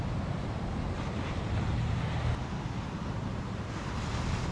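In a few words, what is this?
rooster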